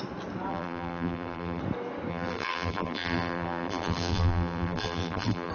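Glass and tableware clinks: a drinking glass set down on the table with a sharp clink about two seconds in, then a metal spoon clinking against a glass serving bowl. Faint background noise from a neighbourhood event underneath.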